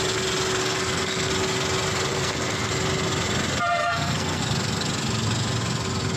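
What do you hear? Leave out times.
Hyundai Shehzore pickup truck's engine running as the truck pulls away and drives across the yard.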